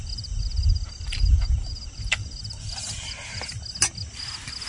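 Crickets chirping steadily in rapid, evenly repeated pulses, with a few low bumps and sharp clicks of camp cookware being handled, the sharpest about four seconds in.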